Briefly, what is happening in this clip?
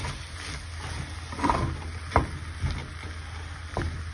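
Fried rice sizzling in a nonstick skillet while a spatula stirs and scrapes through it.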